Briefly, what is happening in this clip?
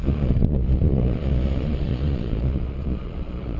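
Airflow of paraglider flight buffeting the camera microphone: a steady low rumble that swells and eases in gusts.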